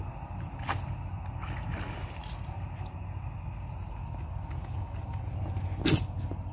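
Water dripping and trickling from a wet cast net as it is hauled out of a pond and lifted. There is a short sharp click about half a second in and a louder sharp thump near the end.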